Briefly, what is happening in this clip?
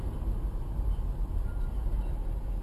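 Car driving: a steady, loud low rumble of engine and road noise with no clear rhythm or pitch changes.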